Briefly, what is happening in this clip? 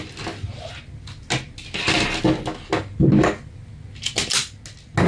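Hands handling thin electrical wires, small plastic parts and hand tools on a wooden tabletop: scattered clicks, taps and rustles.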